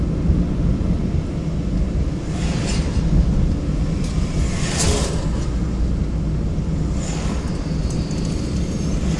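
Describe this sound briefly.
Steady low road and engine rumble heard from inside a moving car.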